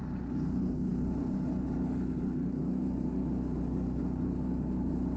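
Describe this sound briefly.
Husky motorized snow tow's engine running steadily under load while pulling a sled with two riders over snow.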